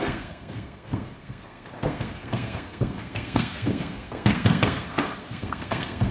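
Bare feet stepping and shuffling on judo tatami mats, with the rustle and snap of heavy judogi cloth as two judoka grip-fight. The irregular short thuds come thicker in the second half.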